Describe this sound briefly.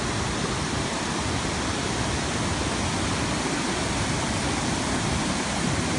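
Gorge stream rushing over rocks and pouring down a small waterfall into a pool: a steady, unbroken rush of water.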